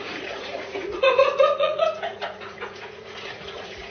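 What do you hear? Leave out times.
A steady stream of urine splashing into a toilet bowl's water.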